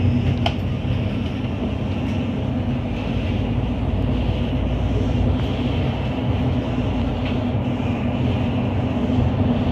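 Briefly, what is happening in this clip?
Inside a MAN Lion's City Efficient Hybrid city bus on the move: a steady hum from the drivetrain over road and tyre noise.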